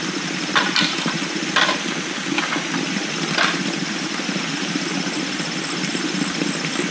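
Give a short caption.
Bamboo being handled and worked by hand.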